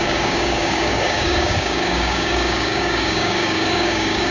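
Steady mechanical hum of running machinery, with a constant low tone and a faint high whine over a hiss.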